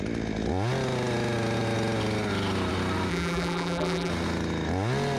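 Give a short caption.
Fortec two-stroke petrol chainsaw: the engine runs down toward idle.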